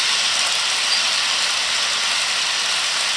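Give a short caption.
HO scale model trains running on the track: a steady whirring of the locomotive motors and the rolling hiss of the wheels on the rails, slowly growing a little louder as the trains pass close.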